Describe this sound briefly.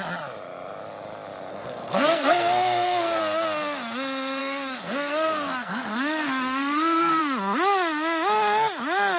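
Husqvarna two-stroke chainsaw cutting down into a log section, running at high revs with its pitch dipping and recovering as the chain bites into the wood.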